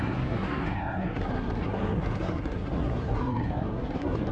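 Yamaha dirt bike engine running hard while the bike is wheelied, its pitch falling twice as the revs drop, about a second in and again past three seconds. Heavy wind noise on the microphone from riding.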